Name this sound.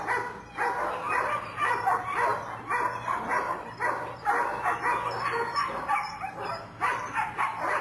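puppy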